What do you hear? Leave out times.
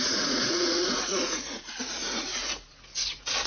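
Noodles being slurped loudly from a bowl: a couple of short slurps.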